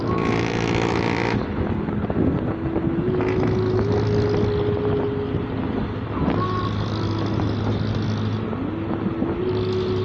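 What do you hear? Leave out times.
Motorcycle engine running under way with steady road noise, its pitch rising and falling as the bike speeds up and eases off.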